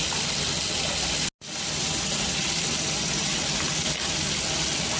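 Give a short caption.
Tap water running into a filling bathtub.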